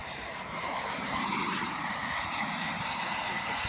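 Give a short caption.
Radio-controlled model HondaJet's jet engines whining in flight. The pitch swings up and down as the model flies past again and again, over a thin steady high whine.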